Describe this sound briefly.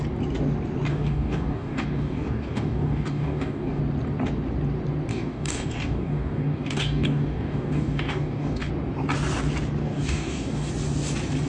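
A person biting into and chewing a crisp tostada topped with shrimp ceviche: irregular crunches and crackles of the fried tortilla between the teeth, over a steady low hum.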